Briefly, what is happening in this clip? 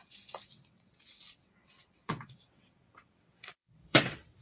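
Kitchen knife cutting shallots and garlic on a cutting board: single cuts at irregular intervals.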